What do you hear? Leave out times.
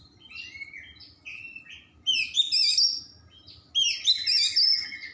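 Oriental magpie-robin singing hard.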